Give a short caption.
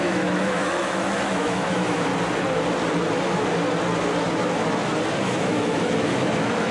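A pack of dirt late model race cars running at racing speed, their V8 engines loud and continuous, with several overlapping engine notes rising and falling as the cars work through the corners.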